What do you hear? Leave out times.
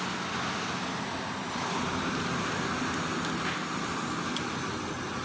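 Volvo L220H wheel loader's diesel engine running steadily while working, a deep engine note under a thick hiss.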